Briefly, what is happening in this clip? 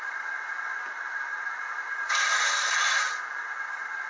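Steam hiss from a model steam locomotive's sound decoder through a small speaker.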